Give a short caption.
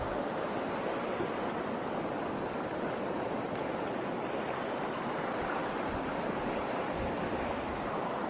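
Sea surf washing on a sandy beach: a steady, even rushing sound.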